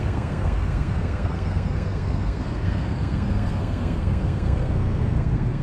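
Steady street traffic noise from passing cars and trucks, an even hiss over a deep low rumble.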